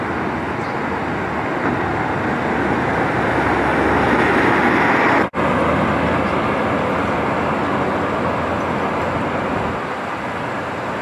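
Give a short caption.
Road traffic.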